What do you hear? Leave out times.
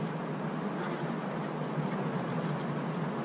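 Crickets trilling steadily, with a couple of faint clicks from an Allen wrench turning the awning motor's mounting screws.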